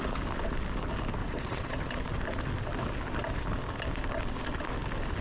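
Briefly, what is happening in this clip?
Bicycle rolling along a dirt trail: tyres crackling over leaves and grit, with scattered sharp clicks and rattles, under a steady rumble of wind on the handlebar-mounted microphone.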